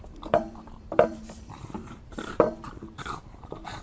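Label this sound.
stick on gate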